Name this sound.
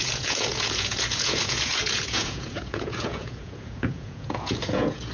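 plastic wrapping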